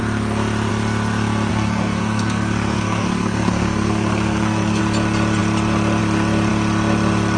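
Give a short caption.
Small petrol engine of the water pump that feeds the drilling hose, running steadily.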